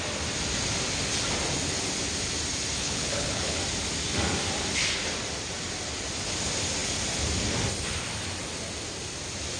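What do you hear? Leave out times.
Steady industrial din of a running forge shop, heavy machinery working hot steel.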